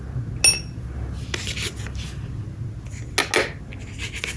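Light clicks and taps from hands handling a carp hair rig's hook, lead bead and swivel on paper: a short metallic ping about half a second in and a sharper double click about three and a half seconds in, over a low steady rumble.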